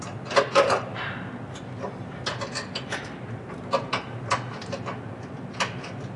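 Sheet-metal shock-reservoir mounting bracket knocking and clinking against a truck's steel frame as it is worked into place by hand: irregular sharp metal clicks, the loudest two about half a second in, over a steady low hum.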